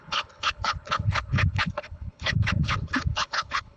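Chef's knife dicing raw chicken fillet on a bamboo cutting board: quick, even taps of the blade on the board, about five a second, with a brief pause midway.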